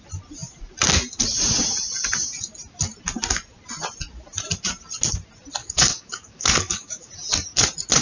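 Tarot and oracle cards being handled and shuffled: irregular clicks and taps of cards, with a short sliding rustle of cards about half a second in.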